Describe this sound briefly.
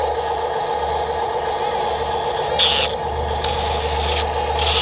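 Radio-controlled model excavators at work: a steady electric-motor whine, broken several times by short bursts of scraping and gravel rattling as a bucket digs into the dirt pile.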